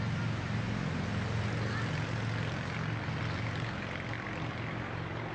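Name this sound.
engine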